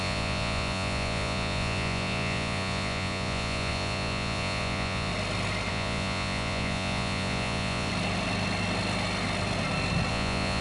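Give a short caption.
Mack 12.0-litre six-cylinder diesel engine of a heavy truck idling steadily.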